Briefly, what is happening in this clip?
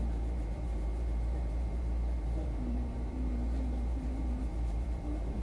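A steady low hum, the loudest sound throughout, with faint indistinct voices in the background now and then.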